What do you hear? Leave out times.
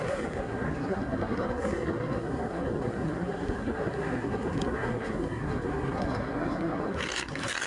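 Onboard sound of a Phoenix 2000 RC electric motor glider in flight.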